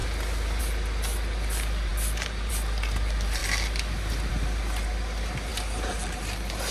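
A trigger spray bottle of wheel cleaner is squirted onto a car wheel in quick hissing spritzes, about three a second. The spritzes pause for a few seconds after the middle and come back near the end. A steady low rumble runs underneath.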